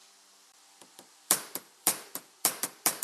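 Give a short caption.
Hammer striking a steel socket about a dozen times, several blows in quick pairs, to drive a bearing down onto the circular saw motor's armature shaft.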